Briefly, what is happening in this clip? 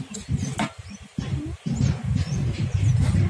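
A kitchen knife cutting up whole raw chickens on a steel plate.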